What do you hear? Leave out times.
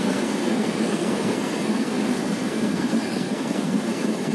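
Running noise of a moving train heard from a carriage window: a steady rumble of wheels on the rails, with a faint high tone at times.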